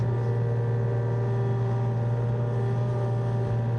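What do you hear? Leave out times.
Yanmar VIO35 mini excavator's three-cylinder diesel engine running steadily at working revs, with the hydraulics driving the bucket as it digs.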